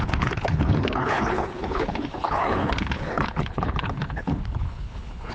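Black plastic slide-out storage tray being worked free and dragged out of a camper's storage compartment, with repeated knocks and scrapes. Wind buffets the microphone throughout.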